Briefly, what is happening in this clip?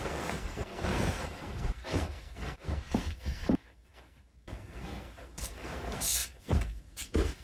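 Bedding being handled: a duvet and pillow rustling and swishing as they are shaken out and smoothed.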